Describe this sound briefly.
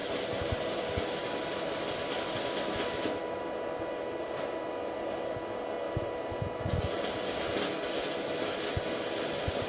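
Electric arc welding with a stick electrode.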